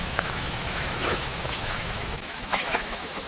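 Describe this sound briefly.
Steady high-pitched insect chorus, with faint footsteps on a dirt track.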